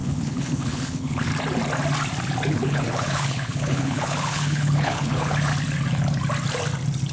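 Water and palm oil sloshing and splashing in a trough as hands stir and squeeze palm fruit fibre through it, washing the oil out of the fibre so it separates from the water. A steady low hum runs underneath.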